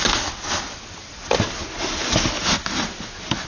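Handling noise from a portable lithium jump starter and its clamp cables: about six light clicks and knocks spread over a few seconds, with faint rustling between.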